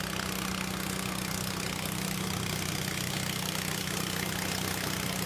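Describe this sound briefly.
Garden tractor engine running under load while pulling a weight-transfer sled.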